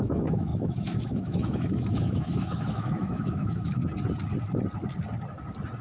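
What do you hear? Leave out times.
A motorized outrigger fishing boat's (bangka's) engine running steadily: a low, uneven rumble with a thin, steady whine above it and a few short knocks.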